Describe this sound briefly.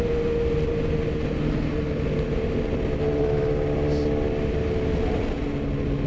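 BMW S1000RR's inline-four engine running at highway cruising speed, its note rising and falling gently with the throttle.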